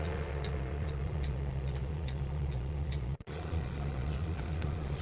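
Steady low rumble of a semi-truck's diesel engine idling, heard from inside the cab, broken off briefly about three and a half seconds in.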